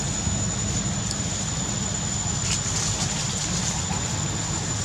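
Steady outdoor rumble and hiss, heaviest in the low end, with a thin constant high-pitched whine over it and a few faint ticks about three seconds in.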